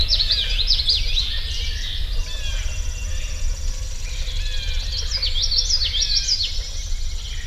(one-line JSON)
{"title": "Washington, NJ, USA - penn swamp dawn", "date": "2007-04-15 05:00:00", "description": "I've spent many an hour beside this swamp recording dawn choruses; this is located deep in the heart of the pine barrens. A barred owl hoots and calls (\"who cooks for you>?) in this five minute excerpt of an hour-long recording.", "latitude": "39.69", "longitude": "-74.63", "altitude": "16", "timezone": "GMT+1"}